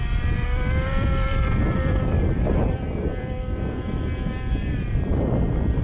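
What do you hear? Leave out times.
Electric RC delta plane in flight: its propeller and Overlander Big Bell 1000kv brushless motor make a steady whine overhead, with a pitch that drifts slowly up and down.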